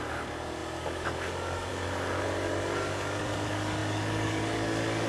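1988 Honda ZB50's 50cc four-stroke single-cylinder engine running steadily under way, its note holding at an even pitch and growing slightly louder over the last few seconds.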